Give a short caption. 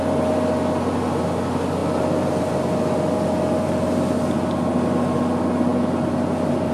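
Scania diesel engine of a Moxy MT30 concrete mixer truck running steadily at a standstill.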